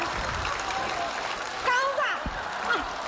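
Studio audience applauding, with a short shouted exclamation from a performer about one and a half seconds in.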